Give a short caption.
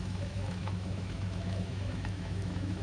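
Gram-flour batter cooking on a hot oiled iron tawa: a faint steady sizzle with many small scattered crackles, over a low steady hum.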